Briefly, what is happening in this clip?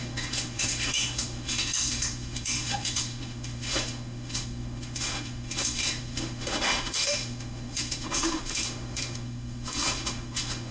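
Coiled-wire snake brush being worked through a trumpet's bell and bend, scraping and clicking against the brass tubing in irregular spells of strokes. A steady low hum runs underneath.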